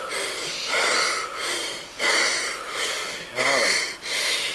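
A man breathing hard and fast in gasps, as in a panic attack, about one breath a second, the loudest with a short voiced gasp near the end.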